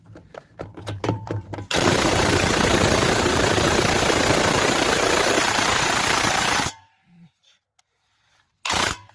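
Parkside PASSP 20 Li A1 cordless impact wrench hammering on a tractor wheel nut for about five seconds, cutting off abruptly, with a brief second burst near the end; a few light handling clicks come before it. It does not break the nut loose, which the owner takes as the wrench falling short of its rated torque.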